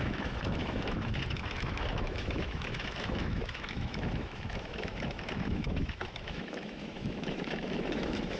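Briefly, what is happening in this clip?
Mountain bike rolling fast down a dry dirt singletrack: wind buffeting the microphone, tyres crunching over the trail and the bike rattling over bumps.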